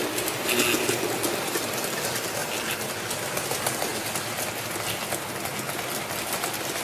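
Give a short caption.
HO-scale model train running on its track: a steady whir of the small motor and rolling wheel noise, swelling slightly at times.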